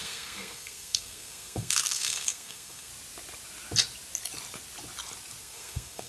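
Bites into a fried egg roll and chewing, the crisp wrapper crunching in a few sharp bursts, the loudest about two and four seconds in.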